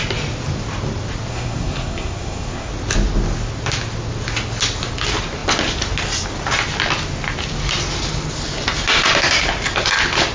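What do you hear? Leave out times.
Sheet of origami paper rustling and crinkling in irregular short bursts as it is folded and creased by hand against a table.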